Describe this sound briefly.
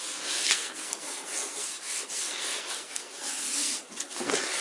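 A cloth rubbing back and forth in repeated strokes along the grain of an oak cabinet top, wiping off the streaks of freshly applied pale boiled linseed oil.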